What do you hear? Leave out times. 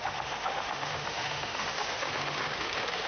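Two LGB G-scale model locomotives running together.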